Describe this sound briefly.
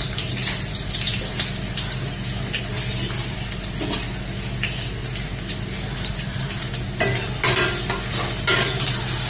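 Sliced shallots and garlic sizzling in hot oil in a metal wok, a steady frying hiss.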